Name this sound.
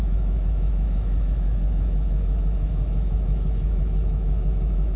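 engine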